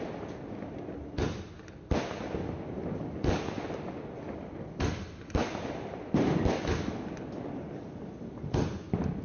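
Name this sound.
fireworks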